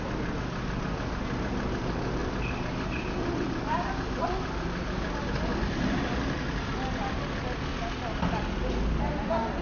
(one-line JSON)
{"title": "Śródmieście, Gdańsk, Polska - You're an artist", "date": "2014-09-20 13:01:00", "description": "Recorded near the Main Town marketplace, the place is the new night life/pub spaces in the city. Recorded with Zoom H2n, by Mikołaj Tersa", "latitude": "54.35", "longitude": "18.65", "altitude": "9", "timezone": "Europe/Warsaw"}